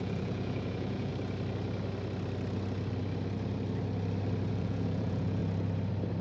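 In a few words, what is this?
engine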